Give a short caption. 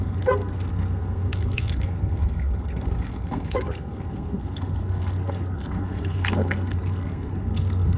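Keys jingling on a neck lanyard in scattered small clicks over a steady low hum.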